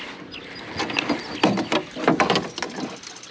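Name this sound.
fish splashing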